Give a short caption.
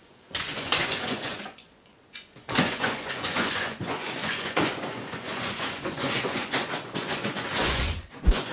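Rustling of a plastic bag and clattering of plastic toy figures as a hand rummages in a crate of action figures.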